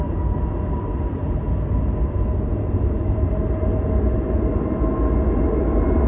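Airbus A321neo's twin Pratt & Whitney geared turbofan engines at takeoff thrust during the takeoff roll: a steady rumbling roar with two faint whining tones, growing gradually louder.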